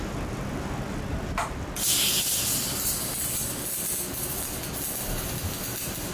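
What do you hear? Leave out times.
Electric arc welding.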